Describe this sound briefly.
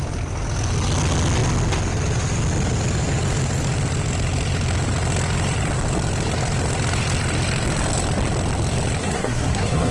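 Class 37 diesel locomotive's English Electric V12 engine working hard under full power.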